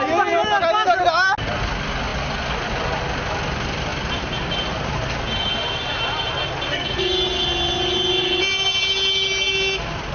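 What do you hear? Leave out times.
Noisy street crowd din.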